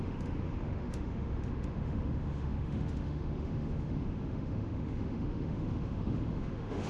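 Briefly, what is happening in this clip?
Steady low outdoor rumble.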